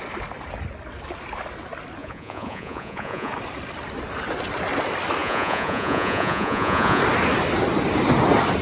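Ocean waves and rushing water with wind buffeting the microphone, swelling louder midway and easing off near the end.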